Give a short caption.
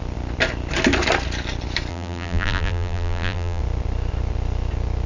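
Handling sounds.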